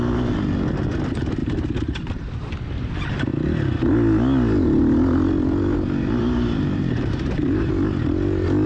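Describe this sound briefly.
GasGas EX 250F single-cylinder four-stroke dirt bike engine under hard riding, its pitch rising and falling again and again as the throttle opens and closes.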